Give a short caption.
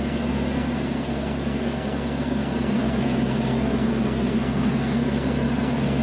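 Compact diesel tractor engine running steadily under a constant load, with a steady low hum and no let-up.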